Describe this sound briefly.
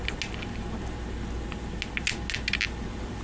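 Fingers handling and scratching at a small object held close to the microphone: irregular sharp clicks and short scratchy rustles.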